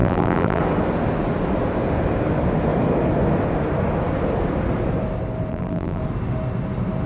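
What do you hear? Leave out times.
Jet engine noise of an Alaska Airlines Boeing 737 climbing away after takeoff, a dense rumble.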